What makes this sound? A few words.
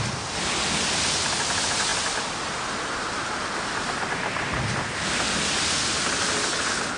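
noise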